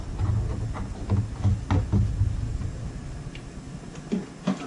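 A few scattered light knocks and clicks of a bottle and containers being handled and set down on a wooden workbench, over a low hum that stops near the end.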